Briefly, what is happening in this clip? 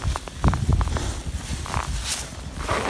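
Snow crunching and scraping in irregular bursts as a child crawls and digs in deep snow, with low rumbling on the microphone.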